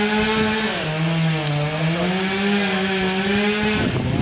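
Chainsaw running at high revs, its pitch dipping and recovering about a second in, and again near the end with a rougher patch.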